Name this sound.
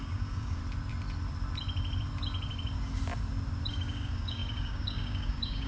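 animal call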